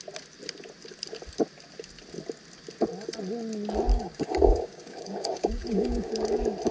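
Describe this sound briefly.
Underwater sound picked up by a camera resting on the seabed: scattered sharp clicks and crackles throughout.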